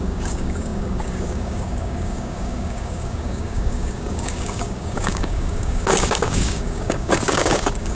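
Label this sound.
fish splash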